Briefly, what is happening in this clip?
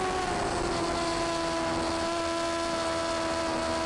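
Yamaha R6 inline-four sport bike engine heard onboard at high revs.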